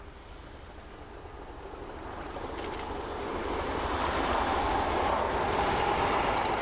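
Class 37 diesel-electric locomotive with its English Electric V12 engine running as it approaches and passes on its own, with no coaches. The sound grows steadily louder through the first half, then stays loud as it goes by.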